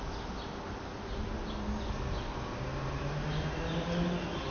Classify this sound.
Soundscapes > Urban